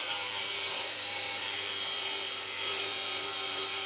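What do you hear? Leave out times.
Hand-held angle grinder with a cutting disc running as it cuts into the rim of a 250-litre blue plastic barrel.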